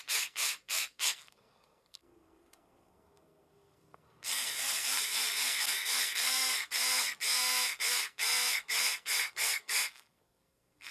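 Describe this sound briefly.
Small handheld electric screwdriver driving tiny screws into RC transmission gear parts.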